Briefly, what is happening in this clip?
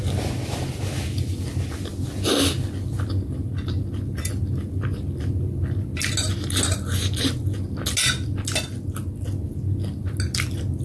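Close-up chewing and crunching of a lettuce wrap filled with a momo dumpling and spicy ramen noodles, with many small wet mouth clicks.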